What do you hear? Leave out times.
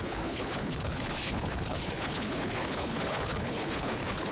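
Moving train heard from the outside of a car.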